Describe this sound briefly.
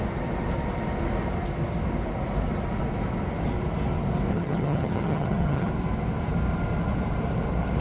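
Passenger train running, heard from inside the carriage: a steady rumble of wheels on track with a few sharp clicks.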